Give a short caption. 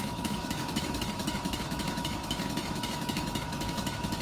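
Wire hand whisk beating cream in a bowl: a fast, steady rattle of strokes against the bowl as the cream is whipped stiff.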